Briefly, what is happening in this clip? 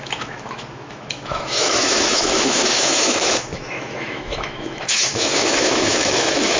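Person slurping instant ramen noodles.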